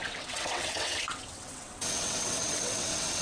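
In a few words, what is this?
pouring water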